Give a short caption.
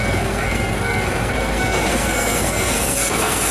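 Japanese level-crossing bell ringing steadily.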